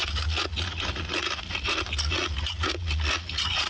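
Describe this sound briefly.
Ice being bitten and chewed close to the microphone: a dense run of crisp crunching cracks, over a low rumble.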